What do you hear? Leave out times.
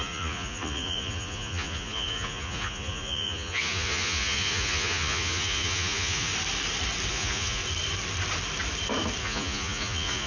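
Whole marinated chicken sizzling on a grill.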